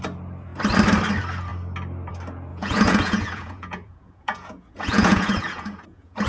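Cold gas engine of a two-stage walk-behind snowblower cranked four times, each attempt under a second, without catching. The owner puts the failure to start down to it sitting unused for months and needing extra primer pumps.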